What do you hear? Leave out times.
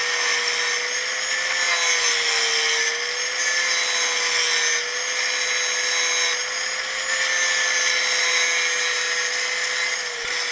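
A grinder's abrasive wheel running at speed and cutting into the thin steel of an old wood saw blade. A steady high motor whine sits over a harsh grinding hiss, and the whine dips slightly in pitch now and then as the wheel bites.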